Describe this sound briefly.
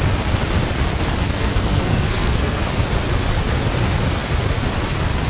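Steady rushing noise with a strong low rumble, unchanging throughout; no elephant calls or splashes stand out from it.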